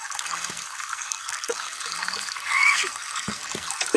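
Water trickling and splashing from a mini water pump's outlet into a small pond. A short call is heard about three seconds in, and a sudden thump near the end.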